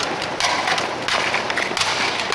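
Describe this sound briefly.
Skip-It ankle toy in use.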